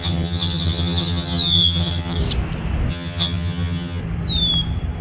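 Red-winged blackbird alarm calls: a quick run of short high notes, then two loud down-slurred whistles about three seconds apart, the bird scolding a person near its territory. A low steady rumble sits underneath.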